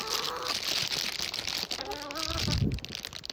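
Backyard hens making soft, wavering clucking calls, with a brief low thump about two and a half seconds in and crackly rustling after it.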